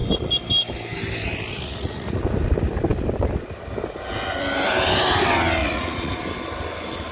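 Yamaha R3's parallel-twin motorcycle engine running under acceleration through gear changes, its pitch rising and falling as it swells to a peak about five seconds in, then fades.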